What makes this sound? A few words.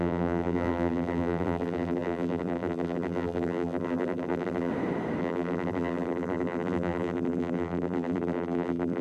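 subway train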